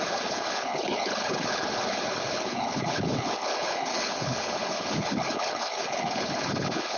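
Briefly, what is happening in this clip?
Wood lathe running while a hand-held turning tool cuts into a spinning wooden blank, throwing off shavings and chips. It makes a continuous rasping, scraping cut that is uneven in strength.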